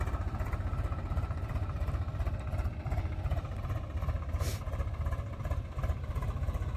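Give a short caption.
Swaraj 744 XT tractor's three-cylinder diesel engine working under load as it tows a trailer heaped with soil through loose sand, with a steady exhaust beat.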